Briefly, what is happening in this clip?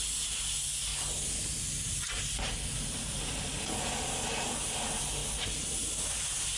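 Iwata Eclipse HP-CS gravity-feed airbrush spraying thinned water-based paint: a steady hiss of air and paint.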